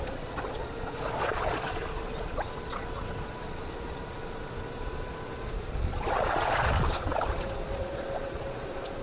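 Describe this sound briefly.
Water splashing in short bursts, several times, as someone wades and sweeps a net through a river, over a steady high-pitched whine, with a few sharp clicks.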